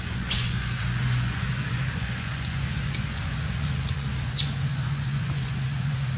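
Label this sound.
monkey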